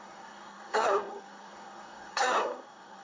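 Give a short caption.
Steam exhaust chuffs from an ESU LokSound 5 sound decoder in a Roco H0 class 85 model steam locomotive running slowly on a rolling-road test stand.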